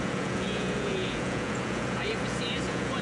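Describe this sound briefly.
Steady drone of a Jacto K3000 coffee harvester's Yanmar engine running under harvesting load, heard from inside the cab, with a man's voice talking over it.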